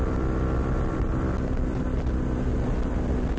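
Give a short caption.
A vehicle engine running at a steady speed under a low rumble, loud and close.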